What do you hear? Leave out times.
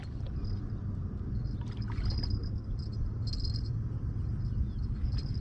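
Insects chirping in short, high bursts that repeat irregularly, over a steady low rumble of outdoor background noise.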